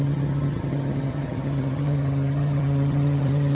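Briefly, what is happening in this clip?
Ford Courier van's engine heard from inside the cab: running low and steady.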